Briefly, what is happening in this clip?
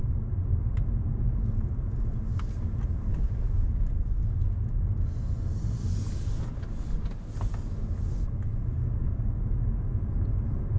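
Car driving.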